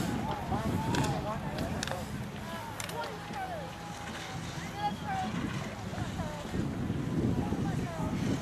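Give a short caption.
Wind buffeting the camera's microphone in gusts, with faint, indistinct voices of people in the background.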